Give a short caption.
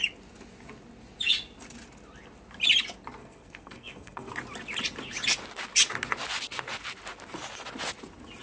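Budgerigars chirping.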